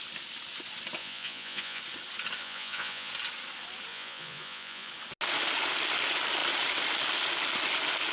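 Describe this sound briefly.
Sliced potatoes sizzling in oil in a large wok over a fire.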